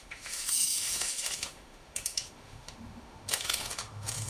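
Small plastic diamond-painting drills rattling and clicking as their plastic bag is handled. The sound comes in bursts: about a second of it near the start, a few clicks in the middle, and a denser run of clicks near the end.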